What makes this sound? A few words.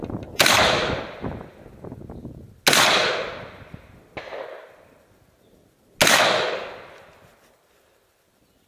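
rifle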